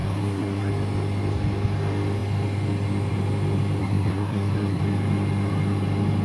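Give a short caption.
Refrigeration vacuum pump running steadily with a constant hum as it evacuates an air-conditioner's refrigerant lines through a manifold gauge set.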